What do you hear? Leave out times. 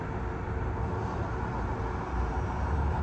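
Train in motion heard from inside the car.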